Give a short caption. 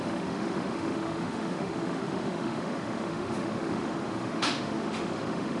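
Steady background hum of a kitchen fan or ventilation.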